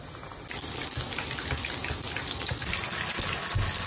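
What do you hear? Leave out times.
Breaded egg and potato patties shallow-frying in oil in a nonstick pan: a quiet start.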